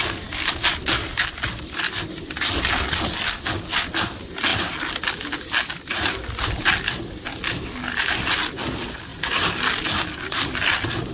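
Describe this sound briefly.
A hand stirring a bucket of racing-pigeon corn mix (peas, maize and wheat) wet with a thick vitamin juice.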